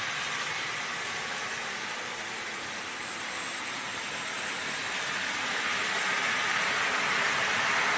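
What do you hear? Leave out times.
John Deere 9630 four-wheel-drive tractor's diesel engine and running gear working under load while it pulls a scraper pan through dirt.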